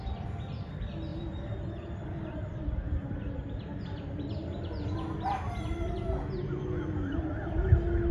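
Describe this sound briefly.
Birds chirping.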